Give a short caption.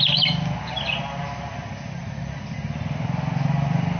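Sooty-headed bulbuls calling in a confrontation between a decoy bulbul and wild ones.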